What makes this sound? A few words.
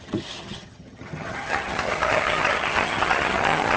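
applause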